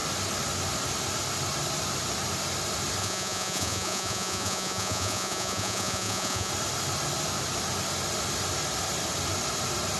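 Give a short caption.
Steady pink-noise test signal played through a JBL SRX loudspeaker system, used as the measurement signal for tuning the PA with Smaart.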